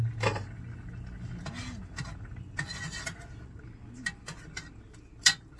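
Metal pot lids and a cooking spoon clinking against pots on a stovetop, with a short stirring scrape about two and a half seconds in. The sharpest clink comes near the end.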